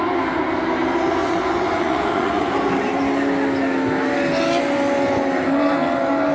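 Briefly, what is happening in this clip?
A pack of dwarf race cars running their motorcycle engines hard around a dirt oval. Several engines overlap, their pitches rising and falling as the cars lift for the turns and accelerate down the straights.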